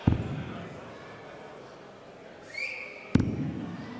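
Two darts thudding into a bristle dartboard, one just after the start and one about three seconds later, each followed by a short echo in a large hall.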